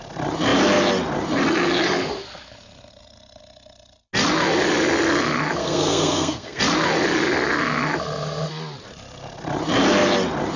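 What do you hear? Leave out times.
Movie monster roars for a giant ape fighting a dinosaur.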